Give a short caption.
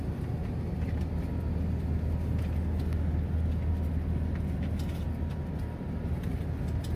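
Steady engine drone and rushing airflow of an Airbus A380-800 in its climb after takeoff, heard inside the passenger cabin. A constant low hum sits under an even rush of air.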